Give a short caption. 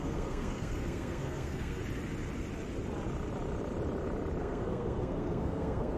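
Motorcycle on the move: the engine running steadily under a heavy, unbroken rush of wind on the microphone.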